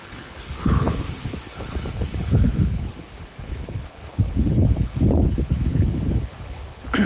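A person's heavy, out-of-breath breathing close to the microphone, in several rushing breaths a second or two apart, after a tiring barefoot climb. A short vocal sound comes near the end.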